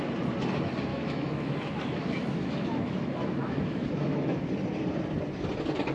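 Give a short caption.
Gerstlauer Euro-Fighter coaster train being hauled up its vertical chain lift hill.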